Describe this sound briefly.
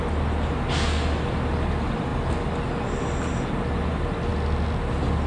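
Diesel multiple unit approaching slowly over pointwork.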